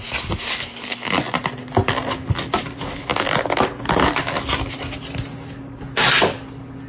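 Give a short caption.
Pokémon card blister pack being pried open: the clear plastic tray crinkling and clicking and its cardboard backing tearing, in irregular crackles with a few sharper snaps.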